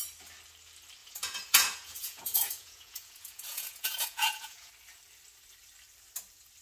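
Metal tongs clanking and scraping against a frying pan as a seared ribeye steak is lifted out, over a faint sizzle of hot butter and oil. A handful of separate clanks, the loudest at the start and about one and a half seconds in, growing sparse near the end.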